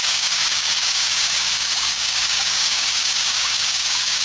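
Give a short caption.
Steady rain falling.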